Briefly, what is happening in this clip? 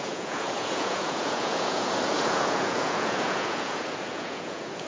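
Gulf of Mexico surf breaking on the shore.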